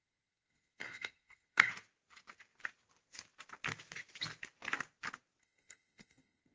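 A folded paper leaflet being unfolded and smoothed flat by hand, crinkling and rustling in a quick series of short bursts, with a sharp crackle about one and a half seconds in and a few faint ticks near the end.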